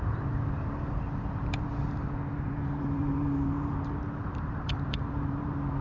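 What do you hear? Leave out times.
A steady low motor hum.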